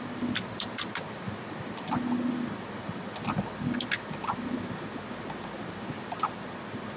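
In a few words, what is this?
computer keyboard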